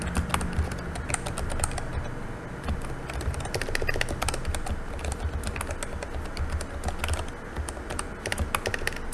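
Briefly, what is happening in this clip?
Continuous fast typing on a Keychron K3 low-profile mechanical keyboard with hand-lubed brown tactile switches: a quiet patter of keystrokes, each with a low bump picked up through the desk.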